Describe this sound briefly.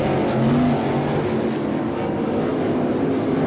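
Several 305 Racesaver sprint cars' V8 engines at race speed on a dirt oval, a pack of overlapping engine notes that rise and fall in pitch as the cars go through the turns and down the straights.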